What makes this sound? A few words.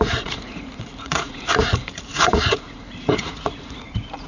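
knife chopping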